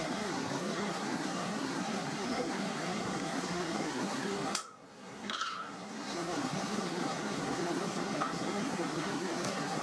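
Two sharp hammer blows on a touch-mark punch, about a second apart, stamping the maker's mark into the mild-steel blade on the anvil, each with a brief metallic ring. A steady hum runs underneath.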